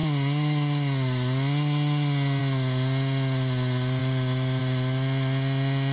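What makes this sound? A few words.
chainsaw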